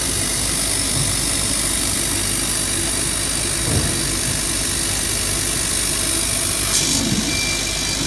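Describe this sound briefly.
CO2 laser cutting machine running a cut in clear acrylic sheet.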